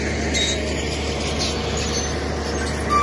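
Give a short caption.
Komatsu D85A-18 crawler bulldozer's diesel engine running steadily, with many sharp metal clanks from its steel tracks as it moves.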